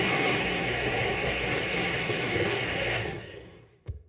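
Ninja countertop blender running at full speed, a loud steady whir with a low motor hum that starts abruptly, then cuts off a little after three seconds and winds down.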